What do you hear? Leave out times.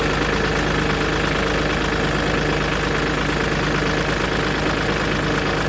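New Holland compact tractor's diesel engine running steadily as it drives slowly on a sprayer test pass.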